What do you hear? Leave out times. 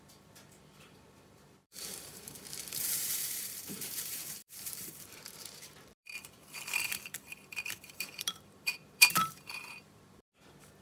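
Breakfast ingredients being added to a ceramic bowl, in separate bursts: packaging crinkling and tearing, dry oats poured in with a hiss, and walnuts and frozen berries dropped in with light clicks against the bowl and spoon.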